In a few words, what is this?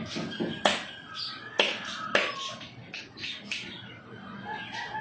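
rooster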